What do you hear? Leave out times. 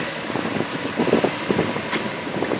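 Steel-frame construction work: a mobile crane's engine running.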